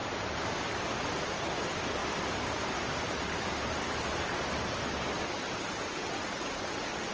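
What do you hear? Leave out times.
Steady rush of creek water, an even hiss with no separate events, its tone shifting slightly a few times.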